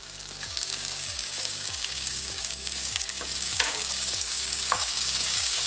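Sliced onions dropped into hot oil in a frying pan, setting off a sizzle that grows louder as they spread, then stirred with a wooden spatula that knocks and scrapes against the pan a few times.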